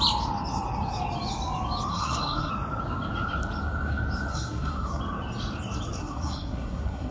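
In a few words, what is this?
siren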